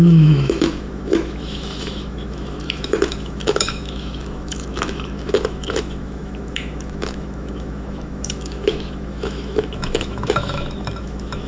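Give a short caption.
A person chewing and crunching food close to the microphone, with scattered sharp clicks and clinks of ice and a dish.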